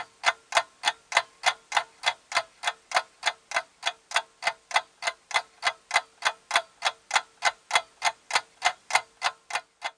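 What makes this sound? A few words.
clock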